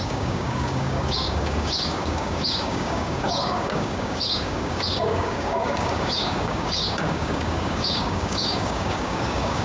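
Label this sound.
bird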